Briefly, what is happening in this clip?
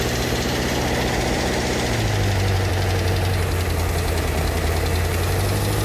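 Jet boat's 458 Chevy V8 running at low speed through open chrome headers, with a broken roller rocker.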